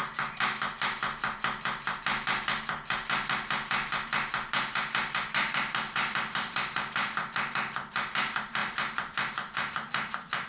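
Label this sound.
knife chopping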